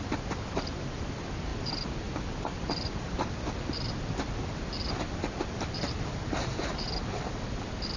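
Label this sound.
clicks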